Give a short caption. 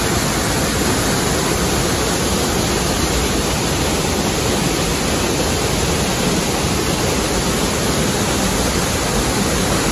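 Steady rush of Burney Falls, many streams of water plunging down a cliff into a pool.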